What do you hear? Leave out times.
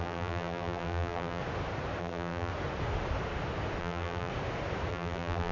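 Steady wind on the microphone, a soft even rushing with a low flutter.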